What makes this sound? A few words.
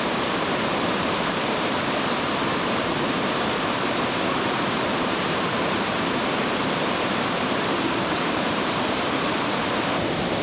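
river rapids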